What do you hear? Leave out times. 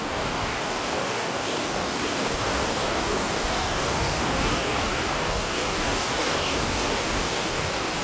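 Ocean surf breaking along the shore, heard as a steady, even rushing noise.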